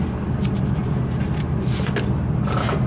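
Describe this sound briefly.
Paper pages of a booklet being flipped and handled, giving short rustles and light clicks at irregular moments, over a steady low hum.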